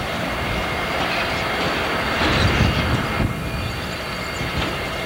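Diesel locomotive running as it moves slowly past, its engine rumble steady and growing louder for about a second in the middle.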